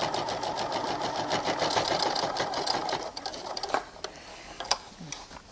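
Baby Lock sewing machine stitching at speed through thick, layered quilted fabric, running steadily for about three seconds and then stopping. A few light clicks follow.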